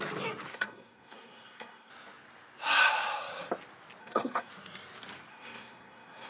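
Handling and movement noises while climbing into an old truck cab: scuffs, a short scraping rustle about three seconds in, then a few light knocks.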